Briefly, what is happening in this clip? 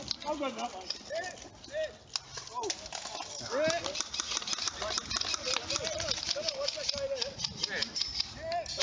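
Voices of players calling and shouting at a distance, too far off to make out words. Frequent sharp clicks and rattles run through it.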